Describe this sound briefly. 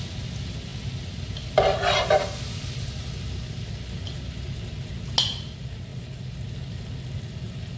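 Butter melting and sizzling in a hot nonstick frying pan, the sizzle building as the pan heats and the butter foams.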